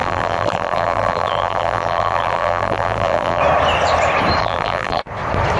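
Outdoor ambience: a steady hiss with a few faint, short bird chirps. The sound cuts out for an instant about five seconds in.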